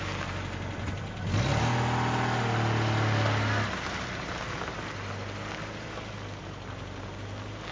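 1974 Peugeot 304 Coupé S's four-cylinder petrol engine under way as the car drives across gravel, with tyres crunching on the stones. About one and a half seconds in, the engine note turns loud as the car accelerates, then drops back after a couple of seconds as it eases off and rolls on.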